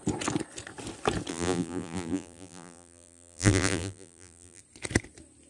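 Close rustling, scraping and clicking of hands handling a freshly caught climbing perch near the microphone, with a loud crackling burst a little past halfway and a shorter one near the end.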